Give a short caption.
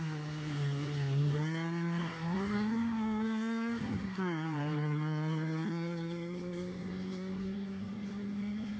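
Renault Clio Sport 2.0 rally car's four-cylinder engine revving hard, its pitch climbing and dropping repeatedly through gear changes and lifts for corners.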